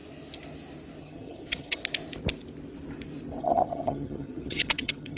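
Tongs clicking against a grill pan and light crackles of fat as pork belly slices and garlic are turned. The clicks come in two clusters, about one and a half seconds in and about four and a half seconds in, over a low steady hum.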